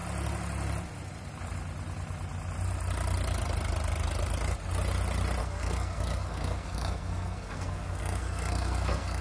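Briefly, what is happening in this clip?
Sonalika tractor's diesel engine pulling a loaded trolley through mud.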